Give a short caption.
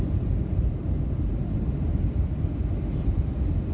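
Steady, deep rumble of engine and airflow noise inside the cabin of a Boeing 757-200 during its descent, heard from a window seat over the wing.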